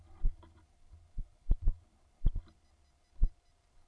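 Six or so dull low thumps at irregular spacing, with a faint steady hum underneath: knocks and jolts picked up by a body-mounted camera as it moves through grass and undergrowth.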